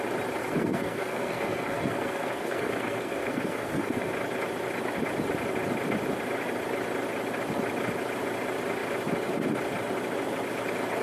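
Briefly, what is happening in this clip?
A safari vehicle's engine idling steadily, with a few soft knocks.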